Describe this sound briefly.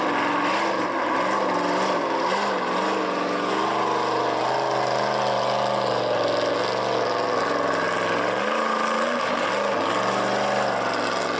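Mud-bogging truck engine running hard at high revs, its pitch wavering up and down as it is held on the throttle.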